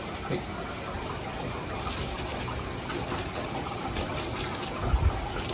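Steady rush of water running from a tap, with faint clicks from about one and a half seconds in as a long knife works a large fish fillet off the backbone.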